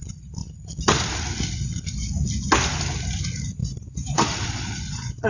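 Four chopping blows into a wooden tree stem, sharp and evenly spaced about a second and a half apart, as a stake is cut down.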